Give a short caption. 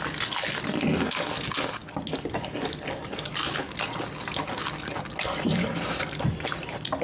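Two people eating fuchka (pani puri).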